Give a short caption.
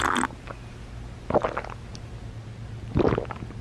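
A person drinking water from a lidded tumbler.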